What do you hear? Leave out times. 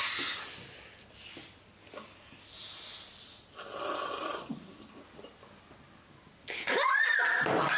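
Girls laughing and giggling.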